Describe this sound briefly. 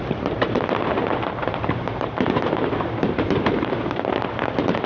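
Professional fireworks display.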